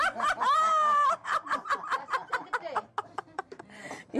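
Laughter: quick high-pitched ha-ha pulses, a long held laugh about a second in, then it tails off into quieter, faster chuckling.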